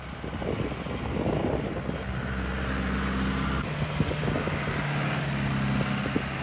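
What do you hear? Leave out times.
Farm tractor with a front loader.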